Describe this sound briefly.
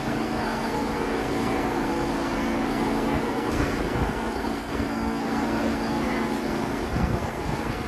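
Steady hum of an idling subway train standing on the next track: its on-board equipment keeps a constant low tone.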